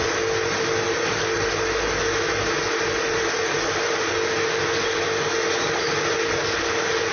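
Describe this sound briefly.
Saltwater aquarium equipment running: a steady hiss with a constant hum, from the tank's pump and air bubbling.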